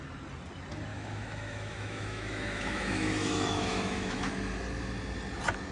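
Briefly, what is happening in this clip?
A car passing close by on the street.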